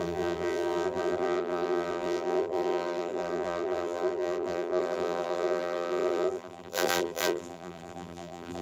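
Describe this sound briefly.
Truck air horn sounding a chord of several notes.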